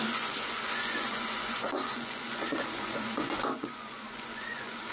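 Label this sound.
mixer grinder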